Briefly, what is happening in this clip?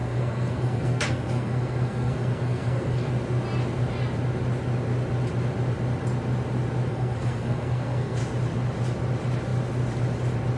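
Orion VII EPA10 transit bus engine idling steadily while the bus stands still, a low even hum with a fast throb.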